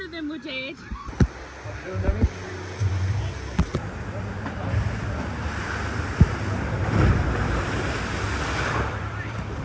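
Waterslide water rushing and splashing, swelling about six and a half seconds in and easing near the end as a rider comes down into the run-out trough.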